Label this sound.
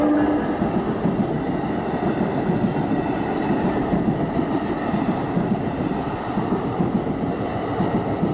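train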